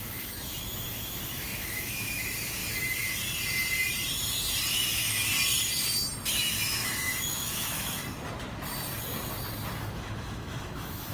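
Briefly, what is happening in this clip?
Railcar steel wheels squealing against the rails as a train rolls through, a steady high-pitched squeal over the low rumble of the cars.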